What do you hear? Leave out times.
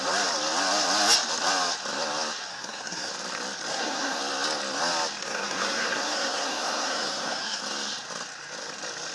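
Enduro motorcycle engine running under the rider, its revs rising and falling over and over, heard through an onboard camera with wind and rattle noise.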